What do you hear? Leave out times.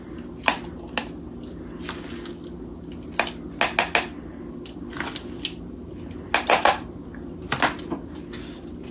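Metal tongs clicking and scraping against a plastic container and bowl as salad is served, in irregular short strokes.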